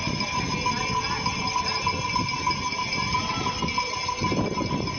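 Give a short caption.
Many small brass handbells rung together, a continuous jangling clatter over steady ringing tones.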